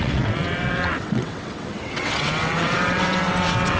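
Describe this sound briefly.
Cattle mooing: four drawn-out calls.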